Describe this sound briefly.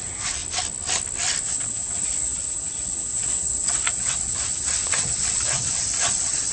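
Insect chorus: a steady high-pitched trill made of rapid pulses.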